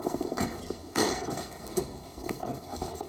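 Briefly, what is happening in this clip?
A pointed hole-poking tool punched through a paper template into a cardboard box: an irregular series of short, sharp taps and pops.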